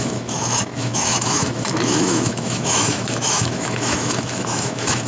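Carving knife slicing chips from a basswood block: faint scraping cuts with a few light clicks.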